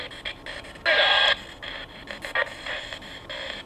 Sound effects > Objects / House appliances
COMRadio-Blue Snowball Microphone, MCU Hand Turbine, Tuning, AM Band Nicholas Judy TDC
A hand turbine radio tuning. AM band. Much static.
am, Blue-Snowball, tuning